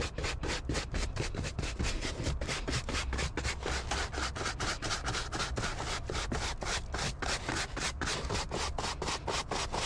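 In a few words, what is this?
hand brush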